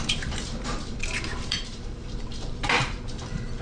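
An egg being cracked into a glass mixing bowl: a few light clicks and knocks against the bowl, the sharpest about three seconds in.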